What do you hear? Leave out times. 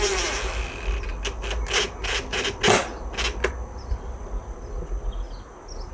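Cordless drill driving a screw slowly into a board.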